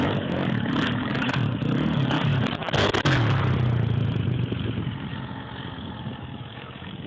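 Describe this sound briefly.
Single-cylinder four-stroke off-road engines of an ATV and a dirt bike revving hard through power slides on loose dirt, with many sharp clicks over the engine sound.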